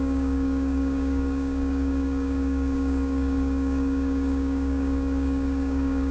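Steady electrical hum: a low drone with several steady tones stacked above it, unchanging in level and pitch.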